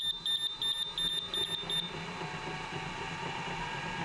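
Ghost Controls solar gate opener under test: the control board's warning beeper sounds in rapid high beeps, about five a second, and stops about two seconds in, while the actuator arm's 12-volt electric motor runs, driving the pushrod with a steady hum and a whine that rises slightly near the end.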